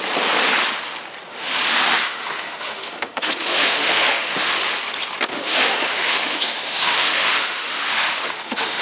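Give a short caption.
Stiff-bristled broom sweeping dry leaves and debris across a camper trailer's roof.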